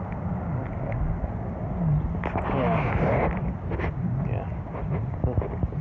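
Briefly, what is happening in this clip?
A distant engine runs steadily, its low hum wavering up and down in pitch.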